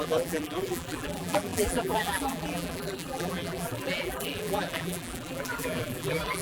Old Town Quebec Lower Street July 24th 2010 1pm
Quebec, QC, Canada, 24 July 2010, 13:00